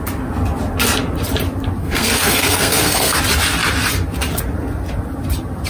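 Sticky lint roller crackling as it is rolled and lifted, with a longer crackly hiss from about one and a half to three and a half seconds in and a few light clicks and knocks around it.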